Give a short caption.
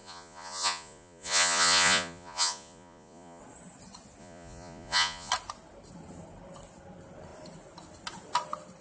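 Automatic taping machine running its cycle on USB charger shells.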